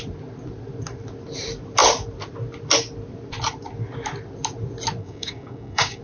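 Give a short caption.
Plastic Lego pieces being handled and pressed together by hand: scattered sharp clicks as bricks snap into place, with stretches of quieter rattling and clatter of small parts in between.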